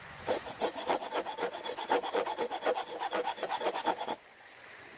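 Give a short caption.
A rasp scraping the wooden hatchet handle in quick, rapid strokes, in two bouts with a short pause between.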